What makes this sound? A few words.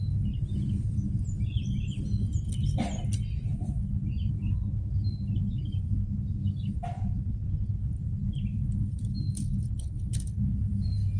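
cat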